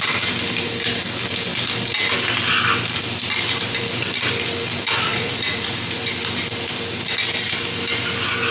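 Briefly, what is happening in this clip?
Food sizzling loudly on a teppanyaki griddle.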